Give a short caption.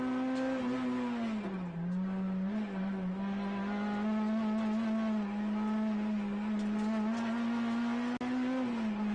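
Peugeot 106 kit rally car's four-cylinder engine heard from inside the cabin, running hard at high revs.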